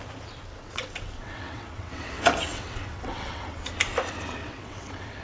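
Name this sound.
pipe fitting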